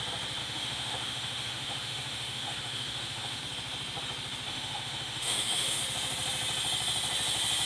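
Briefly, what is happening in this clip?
Vertical band saw ripping a teak plank, making a high cutting noise over the steady drone of the motor driving the mill.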